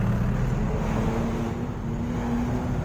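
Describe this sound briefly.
Road traffic passing close by, vehicle engines running.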